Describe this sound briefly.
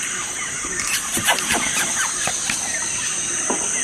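Rainforest insects keep up a steady, high-pitched drone.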